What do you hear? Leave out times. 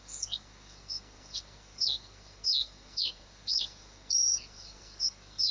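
Small songbird chirping.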